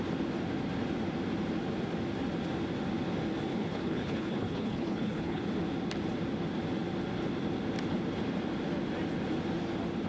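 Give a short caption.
Steady cabin noise of a Boeing 767-300ER on final approach with its flaps extended: engine and airflow noise heard from a window seat over the wing, with a steady high whine running through it.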